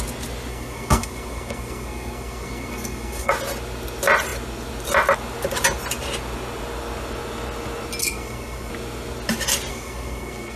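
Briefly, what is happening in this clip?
Scattered clinks and taps of utensils and containers on a wooden cutting board, with a brief scrape as a chef's knife pushes chopped pickles and chipotle into a small bowl.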